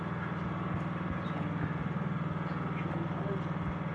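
An engine idling steadily with an even, low pulsing hum, and a few soft knocks over it.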